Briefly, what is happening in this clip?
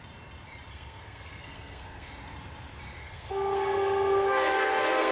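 A distant freight train rumbling steadily across a steel truss railroad bridge.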